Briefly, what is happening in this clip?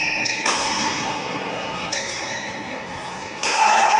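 Doubles badminton rally in a large echoing hall.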